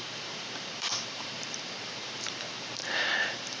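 A single sharp click about a second in, like a computer key or mouse button being pressed, followed by a few fainter ticks over quiet room tone. A soft breathy hiss comes near the end.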